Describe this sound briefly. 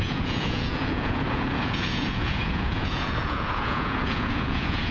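Norfolk Southern double-stack intermodal freight cars rolling past: a steady, loud clatter and rumble of steel wheels on the rails, with brief higher-pitched wheel squeals now and then.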